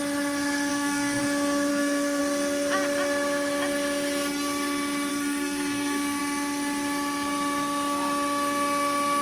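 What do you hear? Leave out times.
CNC router spindle whining steadily at high speed as the nesting machine cuts a wood panel. Several held tones sit over a steady hiss.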